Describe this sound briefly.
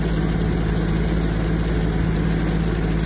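Heavy-machinery diesel engine running steadily.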